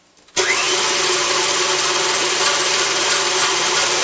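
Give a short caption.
KitchenAid stand mixer motor running with a Beater Blade scraping paddle, mixing butter, sugar and egg batter.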